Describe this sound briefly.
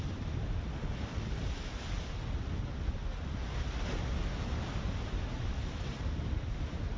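Wind buffeting the microphone over open sea, a steady rushing noise heaviest in the low end, with no distinct events.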